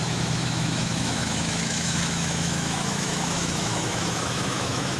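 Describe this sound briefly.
A steady low engine hum under a constant rushing noise, unchanging throughout.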